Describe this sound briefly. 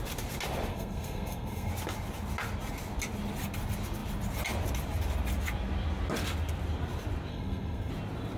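Scattered clicks and knocks of laser printer parts being handled during disassembly.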